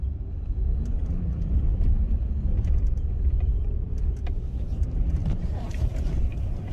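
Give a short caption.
Truck being driven slowly through a turnaround, heard from inside the cab: a steady low road and drivetrain rumble.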